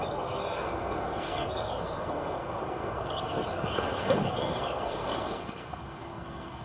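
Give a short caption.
Outdoor ambience: a steady rushing background noise with birds chirping here and there.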